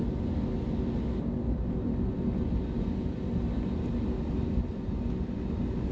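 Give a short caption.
Steady engine drone and rumble inside the cabin of an Airbus A320neo taxiing at low thrust.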